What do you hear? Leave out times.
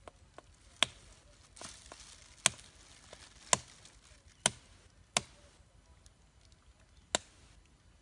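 A knife chopping and cutting at a wooden stick: scattered light cuts.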